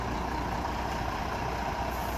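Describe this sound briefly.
Diesel engine of a 1994 Mack truck idling steadily, with a low hum under a steady whine.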